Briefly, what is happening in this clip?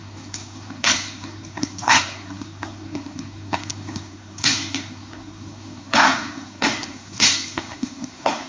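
Dumplings being tipped and scraped from a bowl into a pot of soup: irregular light taps and clicks, a few sharper ones, over a low steady hum.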